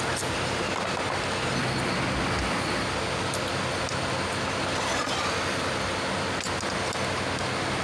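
A metal spoon clinking and scraping against a ceramic bowl of rice, a few light clicks scattered through, over a steady low machine hum like a running fan.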